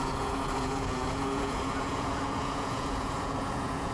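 Harbor Freight Neptune RC boat's electric motor whining steadily as the boat runs across the water, growing slightly fainter as it moves away.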